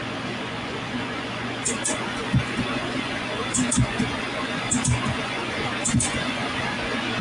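Computer mouse button clicking, starting about one and a half seconds in. There are about five clicks, each heard as a quick double tick of press and release, spaced a second or so apart.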